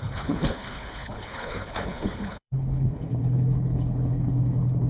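Seawater splashing and churning around a swimmer struggling with a large fish. After a sudden cut, a boat engine runs with a steady low hum.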